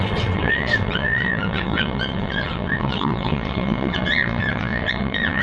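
Cockatiels whistling and chirping: a few arched whistled notes about half a second in, then a busy run of short rising and falling chirps.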